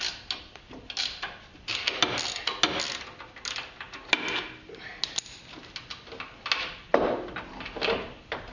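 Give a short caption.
Steering-gearbox mounting bolts on a Jeep Cherokee XJ frame being undone.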